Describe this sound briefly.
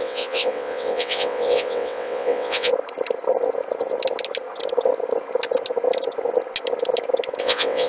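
Small irregular clicks and rattles of a precision screwdriver and loose screws being handled against a laptop's plastic bottom cover, over a steady faint hum.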